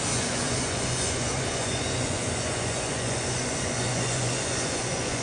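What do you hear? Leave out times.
Intermodal freight train cars, double-stack containers and trailers on flatcars, rolling steadily past with a continuous rumble of wheels on rail. A thin, very high-pitched wheel squeal runs over it and drifts slowly lower in pitch.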